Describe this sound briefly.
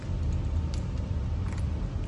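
Scattered light clicks and taps of a utensil handled against a skillet of melting butter, over a steady low hum.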